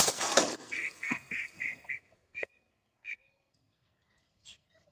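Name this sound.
shotgun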